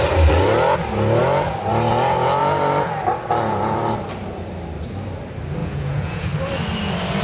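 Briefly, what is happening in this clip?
Classic Porsche 911 rally car engine at full throttle as it passes, its pitch rising and falling through quick revs and gear changes.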